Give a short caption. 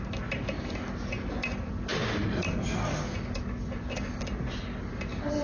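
Lock picking on a Russwin Emhart cylinder: faint metallic ticks and scrapes of a hook pick and tension wrench working in the keyway.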